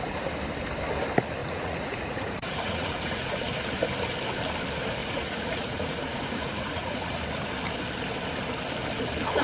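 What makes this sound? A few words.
water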